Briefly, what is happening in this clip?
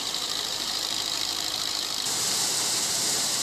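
Belarus 510 tractor's four-cylinder diesel engine running steadily under load, belt-driving a wheat thresher, mixed with the thresher's continuous rushing noise.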